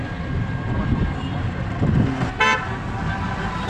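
A vehicle horn gives one short toot about two and a half seconds in. Underneath is the steady road rumble of riding in an open three-wheeler rickshaw.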